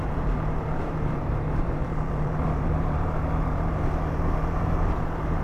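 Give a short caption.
Yamaha Fazer 250's single-cylinder engine running steadily while the motorcycle cruises, heard from the rider's position with steady road and wind noise.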